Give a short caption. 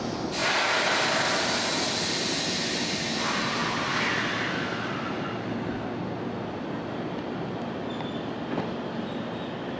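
Four-car electric commuter train departing a station.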